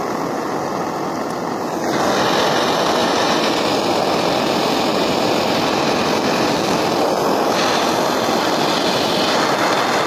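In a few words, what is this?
gas torch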